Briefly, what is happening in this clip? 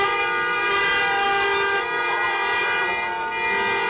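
Many car horns honking together, held on and overlapping at several different pitches with hardly a break.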